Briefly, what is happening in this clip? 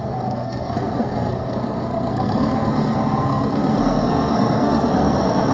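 Pronar MTZ-82 tractor's four-cylinder diesel engine running under load while it pulls a seed drill, growing louder as it comes closer.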